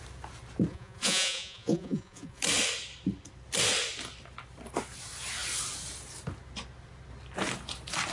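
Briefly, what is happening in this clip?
Staple gun firing staples through an Intello Plus airtight membrane into timber studs, sharp clacks at irregular intervals, mixed with the crinkling and rustling of the membrane sheet as it is lifted and smoothed against the wall.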